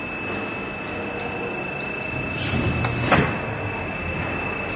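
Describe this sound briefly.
Injection moulding machine running with a steady mechanical hum and a thin high whine.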